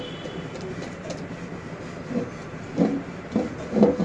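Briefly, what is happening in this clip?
A silicone spatula stirring melting sugar in an aluminium pot, scraping and knocking against the pan in uneven strokes.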